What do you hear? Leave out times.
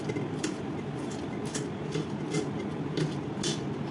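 Scattered light clicks and clinks of kitchen handling, a small plastic container and steel bowls and plates being moved.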